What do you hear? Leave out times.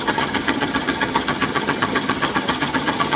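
Two Retrol model steam engines, a horizontal stationary engine driving a small dynamo and a beam engine with a flyball governor, running together under steam.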